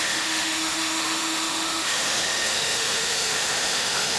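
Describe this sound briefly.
Ryobi CJ-250 electric jigsaw, mounted in a homemade automatic cutting rig, running steadily as it saws plywood.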